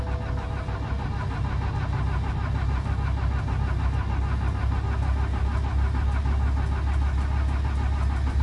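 BMW 320d's N47 four-cylinder diesel cranking steadily on the starter without firing. It is a long crank, as the freshly bled fuel system purges its air. A two-tone dashboard warning chime fades out about a second in.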